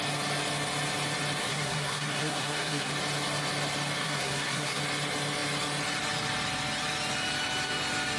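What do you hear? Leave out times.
CNC wood-turning lathe running, its cutter shaving a spinning wooden column: a steady machine hum over the hiss of cutting wood.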